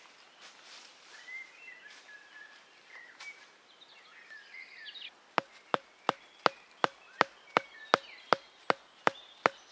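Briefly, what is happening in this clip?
A stake being hammered into the forest floor with an orange-handled tool.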